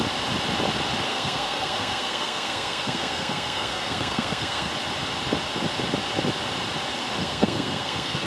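Steady machine-like hum and hiss, with short, irregular low rumbles coming and going.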